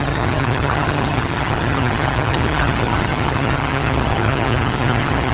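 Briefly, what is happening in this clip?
Self-propelled modular transporters' diesel power packs running steadily, with a low rumble, as the multi-axle units creep along a road carrying a house.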